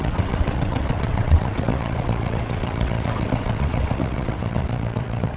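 A small fishing boat's motor running steadily at low speed as the boat moves off across calm water, a low hum. There is one brief knock about a second in.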